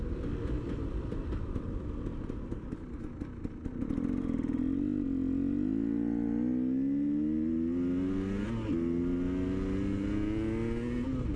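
2011 KTM 300 EXC two-stroke dirt bike engine, fitted with an FMF expansion chamber and the stock silencer, which make it really loud, running under way. The engine holds a steady note, then revs up from about halfway through. After a short break for a gear change it climbs again and drops off near the end.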